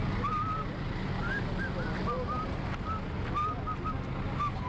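Wind buffeting the microphone: a loud, steady rumbling noise, with short faint chirps over it throughout.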